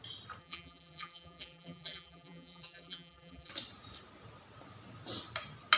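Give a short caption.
Metal spoon clinking and scraping against a ceramic bowl during a meal, mixed with chewing and mouth sounds: a scattering of small, irregular clicks and taps.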